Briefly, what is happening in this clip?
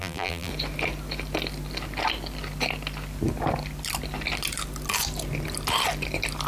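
Close-miked chewing and biting of crunchy food.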